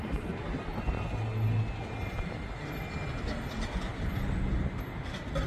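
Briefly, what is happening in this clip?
Storm-force wind buffeting the microphone in uneven low gusts, over a steady distant roar from a jet airliner climbing away.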